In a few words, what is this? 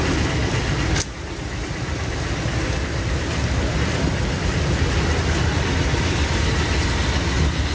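vehicle horn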